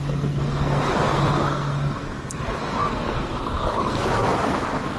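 Small waves washing onto a sandy beach, with a low steady hum that stops about two seconds in.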